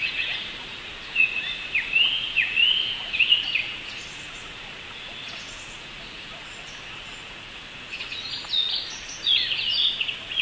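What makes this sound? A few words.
songbird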